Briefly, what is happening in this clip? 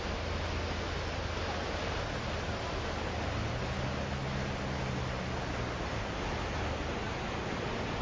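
Muddy floodwater pouring over a washed-out road edge and rushing past as a torrent. It makes a loud, steady rushing.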